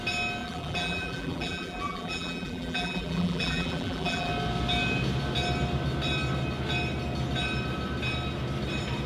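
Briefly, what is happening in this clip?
Santa Cruz Big Trees and Pacific passenger train rolling slowly past at street level: wheels clicking over the rail joints.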